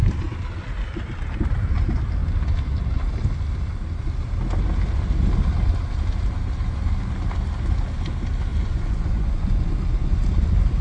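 Honda Element driving slowly on a dirt road, a steady low rumble of engine, tyres and wind buffeting the microphone on a very windy day.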